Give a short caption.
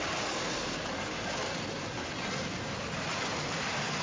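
Intermodal freight train of double-stack container cars and trailer flatcars passing close by: a steady rumble of steel wheels on rail with clicks recurring as the cars roll past.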